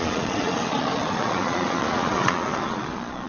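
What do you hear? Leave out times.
Airway Sanitizor Mark V vacuum cleaner motor running steadily.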